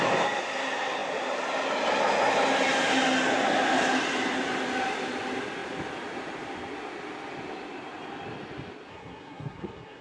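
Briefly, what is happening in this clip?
Freightliner Class 66 diesel locomotive hauling a Network Rail engineering train of track machines past at close range.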